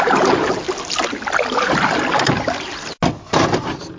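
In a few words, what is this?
wind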